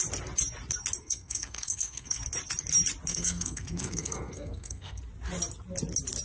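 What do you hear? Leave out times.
A small dog tugging and nosing a soft blanket, making quiet, irregular rustling and scratchy clicks of fabric.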